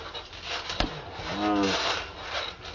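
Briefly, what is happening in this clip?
Trampoline being bounced on.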